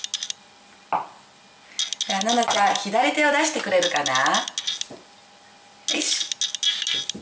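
Kitchen knife cutting through a block of tofu and clicking against a wooden cutting board: a few light clicks at the start and a single sharp knock about a second in, with small handling clicks near the end.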